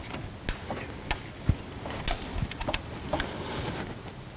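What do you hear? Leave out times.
Irregular light metallic clicks and taps of a feeler gauge and hand tools against the rocker arms of a Honda 3.5 L V6, made while checking cold valve lash.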